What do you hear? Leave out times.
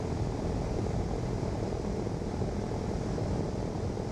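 Cessna 172's piston engine and propeller running steadily, heard from inside the cockpit as a loud, even drone with no change in pitch.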